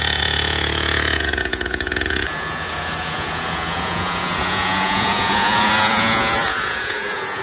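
Small petrol engine of a mini dirt bike running at high revs with a buzzing whine, then after a sudden change revving on, its pitch climbing slowly for several seconds.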